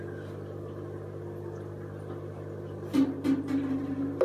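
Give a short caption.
Steady electric hum of an aquarium air pump feeding a bubbling air line.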